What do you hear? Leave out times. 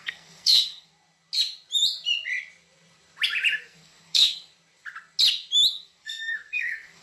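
Oriental magpie-robin singing loudly.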